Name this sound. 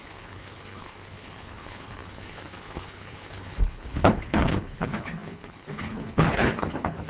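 scuffle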